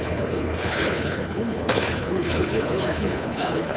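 Indistinct talking echoing in a large sports hall, with one sharp click about two seconds in.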